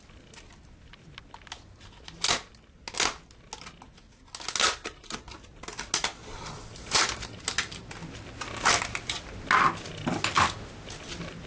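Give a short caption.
Stiff plastic packaging crinkling and snapping as it is handled and opened, in irregular sharp clicks with crackling between them.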